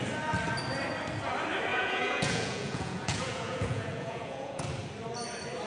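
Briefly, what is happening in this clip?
Volleyballs being struck and bouncing again and again on a sports-hall court, echoing in the large hall, with players' voices calling and chattering throughout.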